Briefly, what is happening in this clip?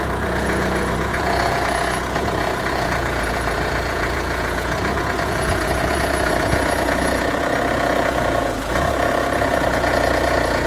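1980 Mitsubishi FD25 diesel forklift engine running.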